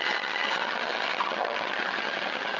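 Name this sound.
train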